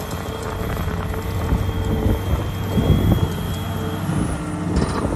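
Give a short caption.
John Deere 240D excavator's diesel engine running steadily under load as it strains to lift a combine on a chain from its bucket, the machine not quite having enough power for the pick.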